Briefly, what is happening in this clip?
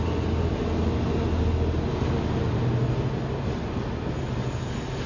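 A freight train of open engineers' wagons rolling past on jointed track.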